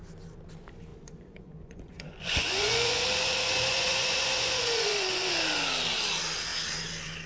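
Power drill boring a hole into an aerated concrete block: the motor spins up about two seconds in, runs steadily with a gritty hiss from the bit cutting the soft block, then winds down with a falling tone and fades out.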